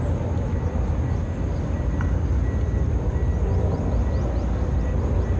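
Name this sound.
outdoor ambience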